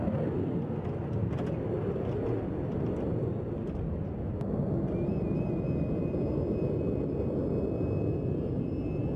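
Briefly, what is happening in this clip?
F-16 fighter jet engine running.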